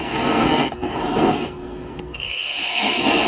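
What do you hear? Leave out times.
Wood lathe, a Powermatic, spinning a walnut bowl while a handheld rotary sanding pad is pressed against its face: a steady hiss of sanding over a motor whine.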